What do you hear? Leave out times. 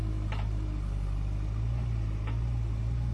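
Diesel engine of a JCB 3DX backhoe loader running steadily.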